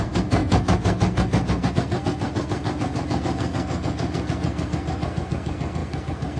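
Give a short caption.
Siemens WM14Q363NL front-loading washing machine's drum spinning up.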